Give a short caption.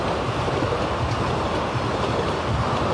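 Coaches of an Indian Railways passenger express passing at speed: a steady rumble and rattle of wheels on the rails.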